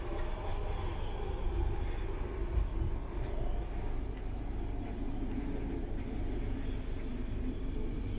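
Steady low rumble of a moving passenger train, heard from inside a sleeper compartment.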